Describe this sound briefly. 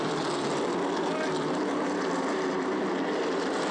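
A field of NASCAR stock cars racing around an oval at speed, their V8 engines running continuously, with several cars sweeping past so the engine pitch falls as each goes by.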